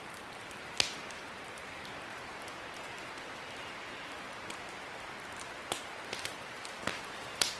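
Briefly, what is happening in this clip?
Wood campfire crackling.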